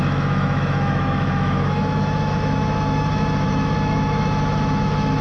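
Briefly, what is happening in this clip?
Tractor engine running steadily while pulling a three-point mounted moldboard plow through the soil.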